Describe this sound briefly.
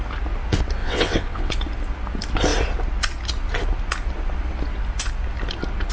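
Close-miked eating of spicy braised fish: chewing, lip smacks and sucking at irregular intervals.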